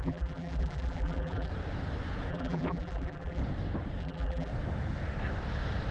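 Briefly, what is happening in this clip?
Wind buffeting the microphone of a fast-moving inline speed skater, over the steady rolling of skate wheels on asphalt, with a few brief knocks.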